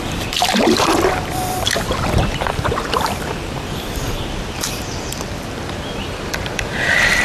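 A small smallmouth bass released into a shallow creek, splashing into the water about half a second in. Faint water sloshing and a few light clicks follow.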